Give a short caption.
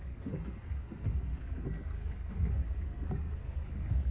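Heavy rain drumming on a car's roof and windscreen, heard from inside the cabin over the steady low rumble of the car.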